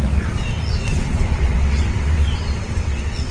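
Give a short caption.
Small birds chirping intermittently outdoors over a steady low rumble.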